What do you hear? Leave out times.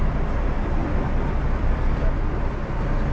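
Scania K360 coach's diesel engine running at a low, steady drone as the bus moves slowly, heard from inside the cab.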